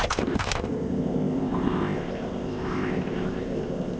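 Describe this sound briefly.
Small 5 hp go-kart engines running steadily as the karts race their laps.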